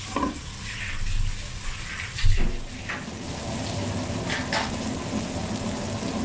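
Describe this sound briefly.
Fish steaks sizzling steadily in a shallow layer of oil in a nonstick pan.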